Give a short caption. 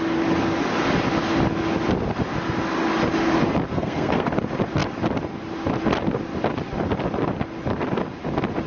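Boeing 737-800's CFM56 jet engines on final approach, a steady rushing jet noise with a low hum that comes and goes.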